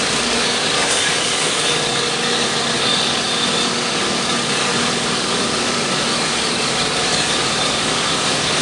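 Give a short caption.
Large Mattison industrial surface grinder running under power.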